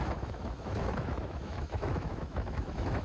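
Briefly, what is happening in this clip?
Wind buffeting the microphone of a camera in a moving vehicle, a loud rushing rumble that rises and falls in gusts, with road noise underneath.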